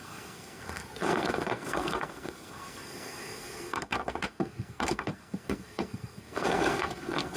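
Small plastic pony figurines dropped onto a wooden box top, landing as a quick series of sharp clicks and knocks about four to six seconds in, with scuffling handling noise before and after.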